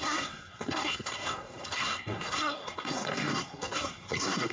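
Metal hand tool scraping and clinking against a concrete tomb in short, irregular strokes.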